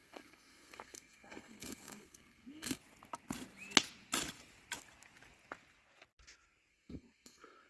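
Wood campfire crackling with scattered sharp pops and clicks as the embers are stirred with a stick, the loudest pop about three and a half seconds in. Faint low voices underneath.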